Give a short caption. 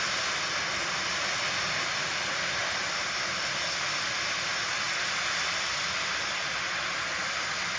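Boeing 737-800's CFM56-7B turbofan engines running at taxi power: a steady, loud jet whine with high whistling tones.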